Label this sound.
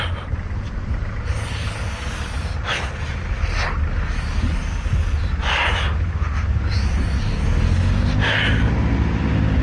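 breathing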